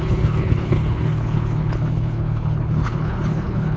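2006 Infiniti FX35's 3.5-litre V6 idling steadily.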